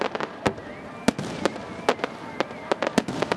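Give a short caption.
Aerial fireworks going off in quick succession: a dense, constant run of sharp bangs and crackles.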